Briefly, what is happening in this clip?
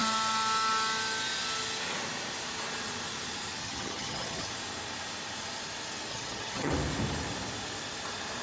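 Aluminium-profile CNC drilling-milling machine running, with a steady pitched whine.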